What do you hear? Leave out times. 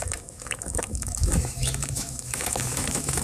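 Hands crushing and squeezing balls of cement in water and wet cement paste.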